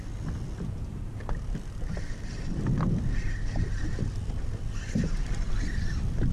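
Small waves lapping and slapping against a boat's hull over a low steady rumble, with a few scattered knocks.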